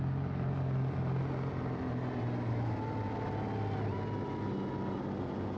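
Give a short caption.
Semi truck's diesel engine at full throttle under heavy load, dragging a weight-transfer pulling sled.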